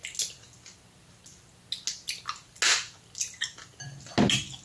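King crab leg shells being cracked and snapped apart by hand: a scatter of small clicks and crackles, with one sharp, loud crack a little past halfway.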